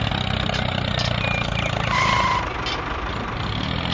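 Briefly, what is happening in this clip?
Tractor engine running steadily.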